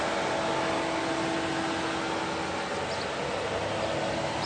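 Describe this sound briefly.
Škoda Rapid's 1.6-litre naturally aspirated inline-four petrol engine idling steadily, heard from outside the car.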